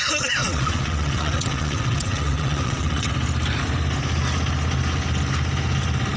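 Tata Magic shared van's engine running steadily under way, heard from inside the passenger cabin as a low, even rumble with road noise.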